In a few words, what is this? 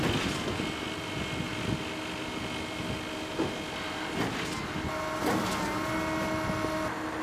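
concrete truck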